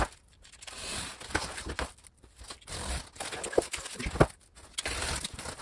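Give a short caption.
Cardboard sheets being slid about and cut with a utility knife: a run of short scraping and ripping strokes with a few sharp taps.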